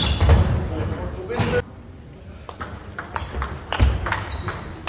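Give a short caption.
Table tennis ball clicking back and forth between paddles and table in quick rallies, in a large sports hall, with voices in between points.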